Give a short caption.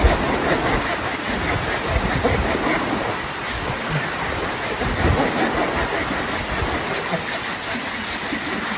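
Red-handled folding hand saw cutting through a piece of firewood, steady back-and-forth rasping strokes of the teeth in the wood.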